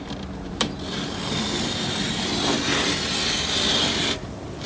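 X-Acto craft knife slicing along a sheet of vinyl contact paper: a tap about a second in, then a steady, faint rasping cut for about three seconds that stops abruptly.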